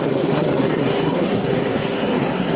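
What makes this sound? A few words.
road traffic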